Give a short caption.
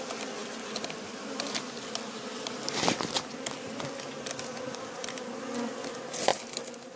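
Honeybee colony in an opened hive humming steadily.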